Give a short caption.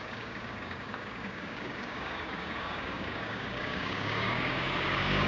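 Street traffic at a pedestrian crossing: car engines running.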